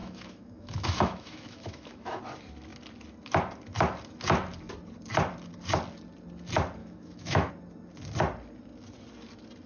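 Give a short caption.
Chef's knife slicing green cabbage into thin shreds on a plastic cutting board.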